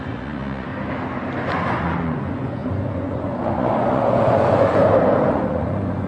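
Street traffic noise over a steady low hum, swelling and fading as a vehicle passes about three and a half to five and a half seconds in.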